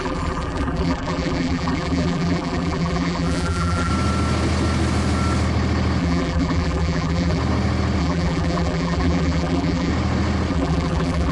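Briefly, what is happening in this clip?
Cummins ISC diesel engine of a 1999 NovaBus RTS transit bus running steadily, heard from on board.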